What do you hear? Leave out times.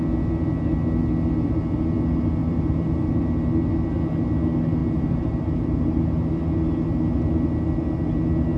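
A Boeing 737-800's CFM56-7B turbofan engines heard from inside the cabin in the climb: a steady drone with several held tones over a low rumble, the multi-tone 'buzzsaw' of the fans at high thrust.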